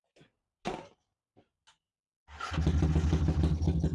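Yamaha Y15ZR single-cylinder motorcycle engine, just fitted with a new original magneto rotor, starts about two and a half seconds in and settles into a steady idle. A few light clicks and a sharp knock come before it starts.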